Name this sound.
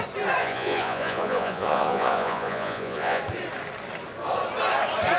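shouting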